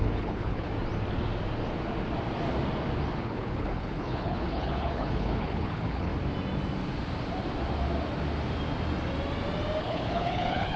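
Busy city street traffic: a steady rush of passing cars and engines with a low rumble. Near the end a pitched tone rises and then holds.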